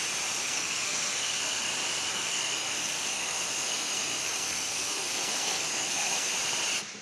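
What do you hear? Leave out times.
Dry-ice blasting gun firing compressed air and dry-ice pellets at a car's underbody metal in a steady hiss.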